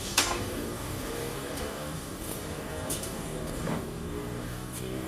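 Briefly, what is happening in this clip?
Steel tyre levers clinking against a tractor's steel wheel rim as the tyre bead is pried away from it, a few sharp metallic clinks over a steady low motor hum.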